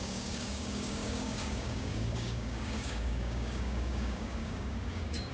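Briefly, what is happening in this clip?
Heavy cleaver chopping cooked pork on a thick wooden chopping block.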